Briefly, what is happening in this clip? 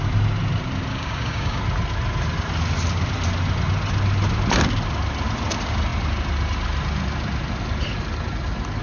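Honda Acty kei truck's small three-cylinder engine idling steadily.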